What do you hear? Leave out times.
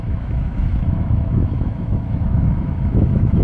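Wind buffeting the microphone: a low, gusting rumble that swells and fades, with a few soft thumps.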